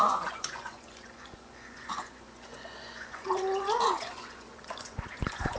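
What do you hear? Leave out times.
Water splashing and dripping as a newborn is washed in a kitchen sink.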